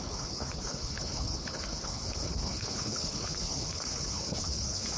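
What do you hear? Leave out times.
Cicadas shrilling in a steady high hiss, with the walker's footsteps and light ticks and taps underneath.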